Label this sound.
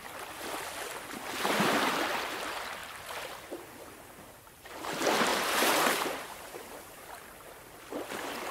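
waves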